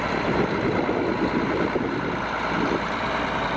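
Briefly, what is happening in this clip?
John Deere 9200 tractor's 10.5-litre six-cylinder turbo diesel engine running steadily.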